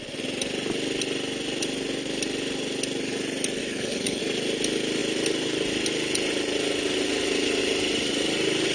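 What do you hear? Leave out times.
Honda Super Cub 110's small air-cooled single-cylinder four-stroke engine running on the move, its pitch stepping with gear changes and speed.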